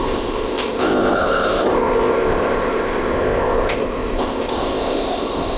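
Mimaki CG130 FX II cutting plotter's carriage and roll-feed motors whirring in short stop-start moves as it automatically searches for the next registration mark before cutting the second label file. About a second in, a louder whine runs for about a second.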